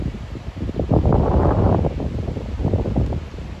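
Wind buffeting the microphone, an uneven low rumble that grows louder about a second in and eases off again.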